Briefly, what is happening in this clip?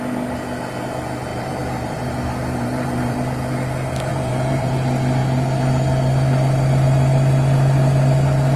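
Hotpoint-Ariston AQ83D washing machine spinning at 800 rpm.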